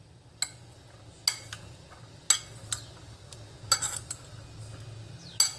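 Metal spoon stirring boiled chickpeas and chopped vegetables in a bowl, clinking against the bowl's side about six times at uneven intervals, with the soft shuffle of the mix in between.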